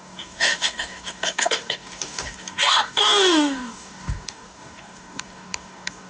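A woman's short nonverbal vocal sounds, then a drawn-out vocal exclamation falling in pitch. In the second half, a run of sharp, light clicks, about three a second.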